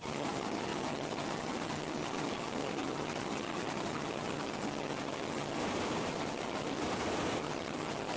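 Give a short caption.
Fast mountain creek rushing over rocks in whitewater.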